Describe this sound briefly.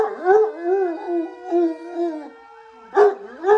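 Great Dane howling along with a fire engine siren playing from a television: the dog's long wavering howls come in broken runs.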